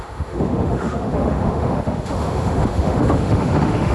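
Wind buffeting the microphone of a camera on a moving road bike, a steady low rumble with a brief lull just after the start.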